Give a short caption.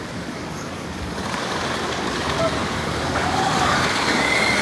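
GCI wooden roller coaster train running over its wooden track.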